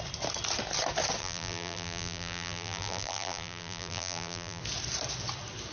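Handling noise from cardboard firework boxes, some plastic-wrapped, being touched and shifted by hand: a few short crinkles and taps, the sharpest about half a second in and about three seconds in, over a low steady hum.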